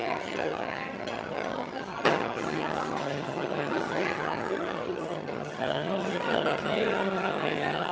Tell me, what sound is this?
Soundscapes > Urban
Prague Restaurant - Pivovar U Medvídků
Prague, Pivovar, people, ambience, crowd, plates, czech, Medvidku, Restaurant